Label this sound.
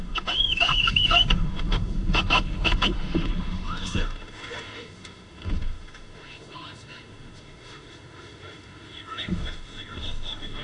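kart engine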